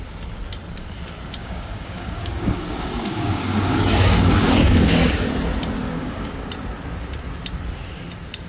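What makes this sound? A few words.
motor vehicle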